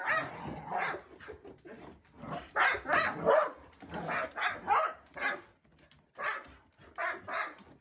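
Dogs barking in quick repeated bursts in excited greeting of their returning owner, with a short lull about five and a half seconds in.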